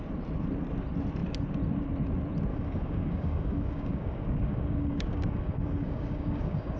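Wind buffeting the microphone of a camera mounted on a moving bicycle, over a steady rumble of rolling noise. A faint steady hum runs under it from about half a second in, and there are two sharp clicks, one near the start and one past the middle.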